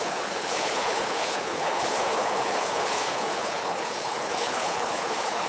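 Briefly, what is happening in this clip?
Jet engines of an F/A-18 Super Hornet on a carrier catapult.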